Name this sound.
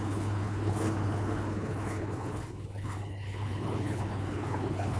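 vehicle engine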